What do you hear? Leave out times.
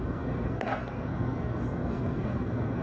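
Ballpark ambience with steady background chatter, broken by two sharp cracks.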